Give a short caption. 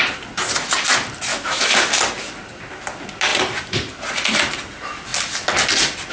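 Packing tape on a cardboard wrapper being cut and worked loose along the edges: irregular scratchy rasps and crackles of tape and cardboard, some sharp.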